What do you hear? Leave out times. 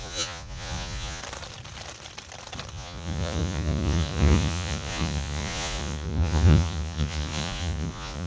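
Wind gusting against the tent, an uneven low rumble that rises and falls.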